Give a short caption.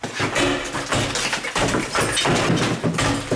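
Hammer blows on a tool wedged against the door of a small steel wall safe, metal on metal with a short ringing tone after strikes.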